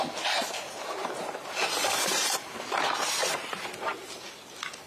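Papers rustling close to a microphone as a witness leafs through his notes, in several short bursts with a few light clicks.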